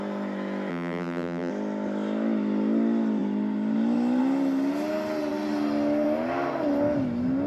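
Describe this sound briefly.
Turbocharged Yamaha Apex snowmobile (four-stroke four-cylinder) idling.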